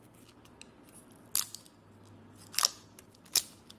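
Washi tape being handled and peeled: three short crackly rips, about a second apart, the second the longest.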